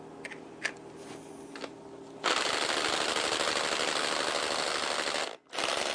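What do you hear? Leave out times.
A few light metal clicks.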